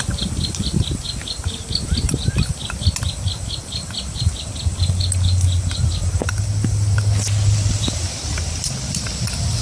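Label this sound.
insect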